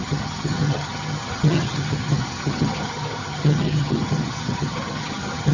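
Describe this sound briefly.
Desktop dropper-bottle filling and capping machine running.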